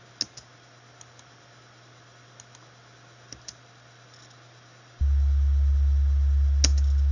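Steady sub-bass sine tone of about 70 Hz from REAPER's tone generator plugin, a deep hum that comes in suddenly about four and a half seconds in and stops sharply near the end. Before it, a few faint clicks.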